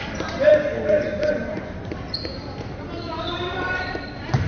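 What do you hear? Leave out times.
Voices shouting and calling out in a gymnasium.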